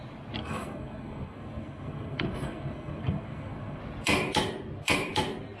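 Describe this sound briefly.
Sharp metallic clinks and clanks of a socket and hand tools being handled against a steel vise and workbench. A few scattered clicks come first.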